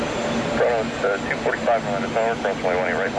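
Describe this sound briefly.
Jet airliner engines running steadily, with a low hum and a faint high whine over the engine noise.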